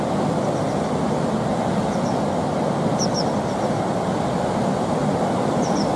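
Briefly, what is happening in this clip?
Steady rushing of whitewater churning out of the stone arches of a slalom course. A few brief, faint high chirps sound over it.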